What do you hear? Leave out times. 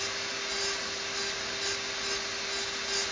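Handheld engraving drill with a fine burr grinding into an optical crystal glass block. A steady tone runs over a gritty scratching.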